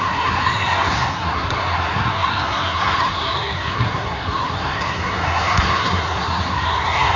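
Steady, echoing din of a vast hall holding many volleyball courts at once: balls being hit and bouncing on the floors, with players and spectators talking and calling. A sharper smack of a ball stands out about five and a half seconds in.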